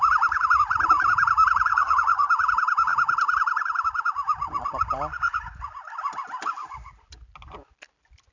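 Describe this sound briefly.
Fishing reel being cranked to bring in a hooked fish.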